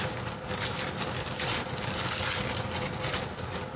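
Tissue paper rustling and crinkling as it is handled on a collage, in short irregular scratchy strokes.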